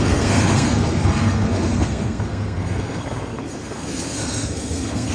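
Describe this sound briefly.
BNSF intermodal freight train's cars rolling past close by: steel wheels rumbling and clacking on the rails.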